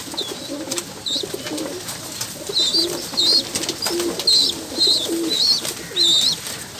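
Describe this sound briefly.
A crowded flock of fighter pigeons feeding, with continual overlapping cooing, repeated short high chirps, wing flaps and scattered sharp clicks.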